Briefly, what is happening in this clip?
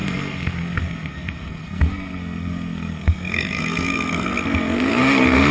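Yamaha YZ250F four-stroke single-cylinder dirt bike engine, heard from the rider's helmet, revving up and dropping back again and again as it is ridden round a motocross track.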